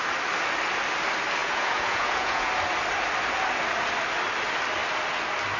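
A large theatre audience applauding steadily at the end of a stage performance.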